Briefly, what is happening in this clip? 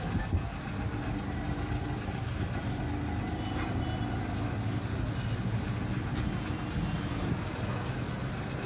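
Steady low rumble throughout.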